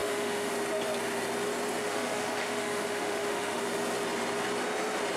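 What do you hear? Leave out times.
Heavy vehicle engine running steadily and loudly with a wavering hum.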